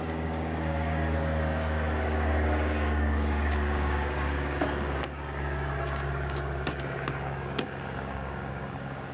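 A steady motor or engine hum drones throughout, dipping a little in pitch about five seconds in. Over it come a few sharp metallic clicks of a screwdriver and screws on the kayak's stabilizer mount, between about four and a half and seven and a half seconds in.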